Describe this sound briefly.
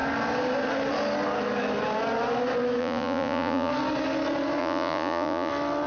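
A pack of dwarf race cars, their motorcycle engines revving hard.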